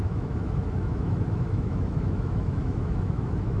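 Car driving at highway speed, heard from inside the cabin: steady, low road and tyre noise.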